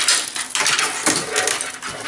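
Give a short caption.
Handling noise as a power supply is test-fitted into a Dell OptiPlex 990's steel case: its bundled cables rustle, the plastic connectors clack against each other, and the case clanks. The result is an irregular run of short clicks and knocks.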